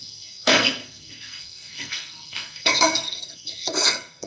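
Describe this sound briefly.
Perforated metal skimmer scraping and clinking against a metal pan while lifting out fried raisins.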